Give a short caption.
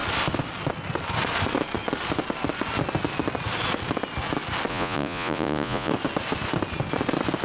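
Fireworks display in a dense barrage: overlapping bangs and crackling keep going without a break, with a run of whistles that each fall in pitch.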